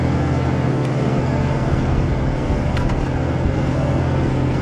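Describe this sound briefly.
An engine running steadily, a constant low drone that neither revs up nor cuts out.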